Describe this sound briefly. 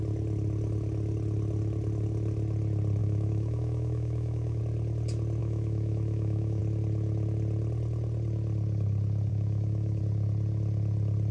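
Volkswagen MK7 GTI's turbocharged 2.0-litre four-cylinder cold-starting through a titanium cat-back exhaust and high-flow catted downpipe.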